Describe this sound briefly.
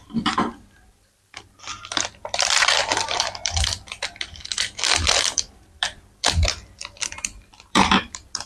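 Plastic lollipop wrappers crinkling and crackling as they are handled and twisted open by hand, in long stretches of dense crackle broken by short quiet pauses.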